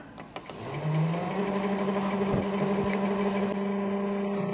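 Mini lathe's motor spinning up after a few clicks, its whine rising in pitch, then running steadily; the pitch drops a little near the end.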